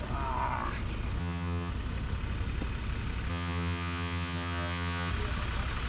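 A vehicle's steady low rumble, with a short shout about half a second in.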